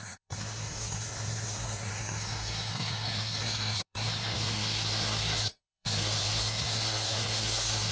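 Mahindra 475 DI tractor's four-cylinder diesel engine running steadily under load as it pulls a tillage implement through the soil. The sound drops out briefly four times.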